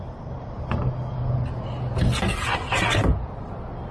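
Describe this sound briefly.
Stiff black plastic panel being handled and pressed along its edge, giving a string of sharp plastic clicks and knocks.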